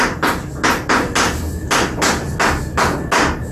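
Chalk writing on a chalkboard: a quick, even run of short taps and scrapes, about three strokes a second.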